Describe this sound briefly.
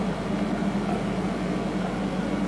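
Room tone: a steady low hum over a faint hiss.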